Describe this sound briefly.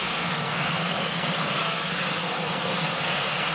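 Marine One helicopter's turbine engines and rotor running steadily, a continuous loud rush with a thin high whine over it.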